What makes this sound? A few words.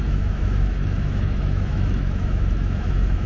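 propeller aircraft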